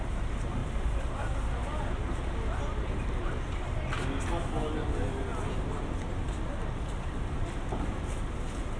Under the heat of midday in Ventspils bazaar. Carillon. Sennheiser ambeo headset recording
Kurzeme, Latvija, 13 July 2021, ~12:00